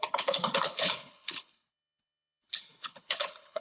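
Typing a password on a computer keyboard: a quick run of keystrokes over the first second and a half, a pause of about a second, then a few more keystrokes near the end.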